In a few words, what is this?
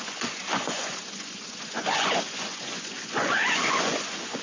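tent fabric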